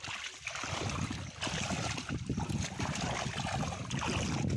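Shallow pond water sloshing and splashing as a person wades and works in it by hand among floating water plants, in an irregular stream of small splashes and knocks, loudest shortly before the end.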